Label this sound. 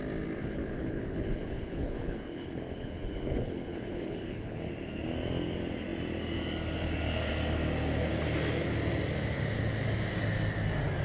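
vehicle engine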